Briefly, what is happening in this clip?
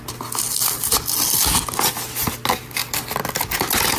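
A small cardboard Funko Bitty Pop! box being torn and pried open by hand.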